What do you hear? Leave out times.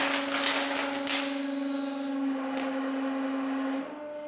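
Giant bubble wrap popping in a dense, rapid crackle as a hydraulic press crushes it, over the steady hum of the press's hydraulic pump.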